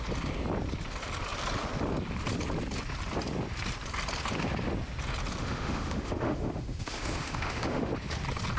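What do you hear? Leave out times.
Wind rushing over the camera microphone as a downhill mountain bike runs fast down a dirt trail, with tyre noise and frequent knocks and rattles from the bike over rough ground.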